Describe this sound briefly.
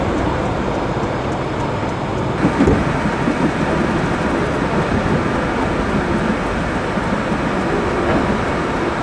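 Coaches of a steam-hauled passenger train rolling past.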